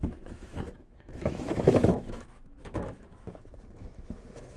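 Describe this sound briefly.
Cardboard trays and plastic blister packs of toy cars rustling and scraping as they are handled inside a cardboard case.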